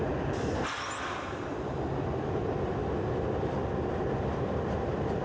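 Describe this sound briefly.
Covered grain hopper cars of a freight train rolling steadily past on the adjacent track, wheels and cars rumbling.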